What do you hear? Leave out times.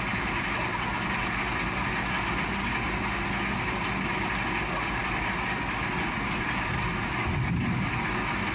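Hydraulic log debarker running and stripping bark from a log. It makes a steady machine noise.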